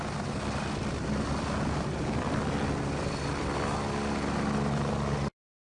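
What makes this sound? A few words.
helicopter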